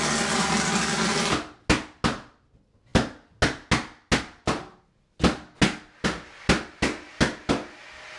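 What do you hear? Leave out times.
Balloons popping one after another as they are sucked into a vacuum cleaner hose.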